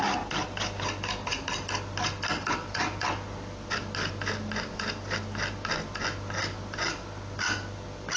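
Metal palette knife dabbing and scraping oil paint onto a textured painting board: a quick run of faint, short scratchy strokes, about four or five a second, with two louder strokes near the end.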